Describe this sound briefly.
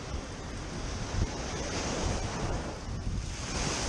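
Ocean surf breaking and washing onto the beach below.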